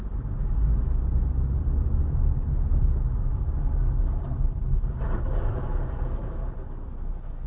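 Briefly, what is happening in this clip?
Low, steady road and engine rumble of a moving car, heard from inside the car.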